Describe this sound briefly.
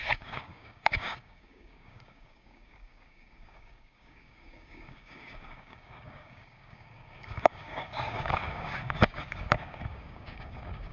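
Snowboards sliding and scraping over packed snow, a rushing noise that swells in three louder stretches, with a few sharp knocks.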